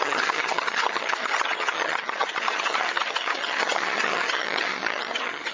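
Audience applauding, a dense patter of many hands clapping that dies away near the end.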